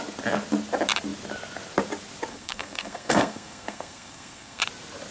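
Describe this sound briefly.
A cardboard phone box being opened by hand: scattered taps, scrapes and rustles of card as the lid comes off, a flap is folded back and the handset is taken from its tray.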